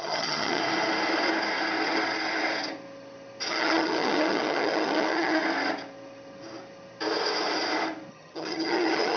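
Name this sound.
wood lathe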